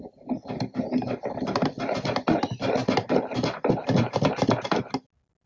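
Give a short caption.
A restored 1960s hand-crank pencil sharpener being cranked.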